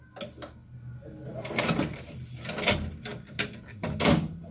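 Scattered mechanical clicks and knocks from a VCR with a stuck VHS tape that will not load, the loudest a little after three and a half seconds in, over a faint low hum.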